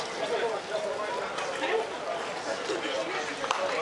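Several people talking at once in the background, with a few hand claps starting near the end.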